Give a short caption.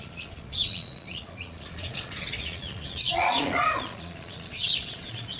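A flock of house sparrows chirping.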